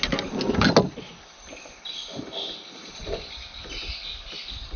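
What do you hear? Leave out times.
Knocks, bumps and rattles of fishing gear being handled in a small wooden boat as the rod is set down.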